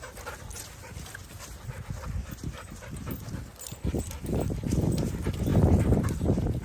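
Several dogs playing close around the microphone: panting and scuffling on grass. About four seconds in, a louder, rough stretch of close dog noise sets in and lasts until near the end.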